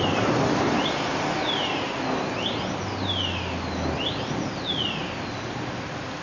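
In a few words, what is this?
siren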